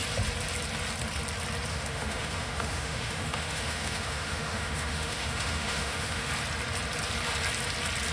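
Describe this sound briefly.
Spaghetti and sliced garlic frying in olive oil in a nonstick pan, a steady sizzle with a constant hum underneath.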